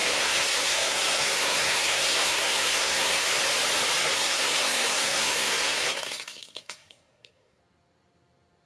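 Several ground firework fountains spraying sparks, a loud steady hiss with crackle. The hiss dies away about six seconds in, with a few last cracks as the fountains burn out.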